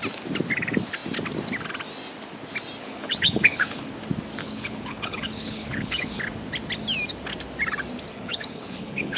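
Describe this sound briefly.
Bulbuls calling.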